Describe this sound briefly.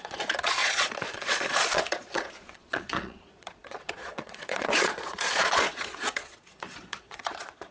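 Plastic blister packaging being torn open and crinkled by hand. The rustling and tearing come in two main stretches, with sharp clicks in between.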